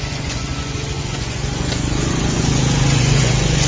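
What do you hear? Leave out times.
A motor vehicle's engine running steadily with an even, fast pulse.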